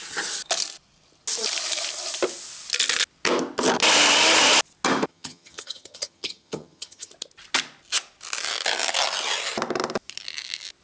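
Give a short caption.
Close-miked cooking sounds: food sizzling and being stirred in a pan, with utensils scraping and clattering on cookware, in irregular stretches broken by short pauses.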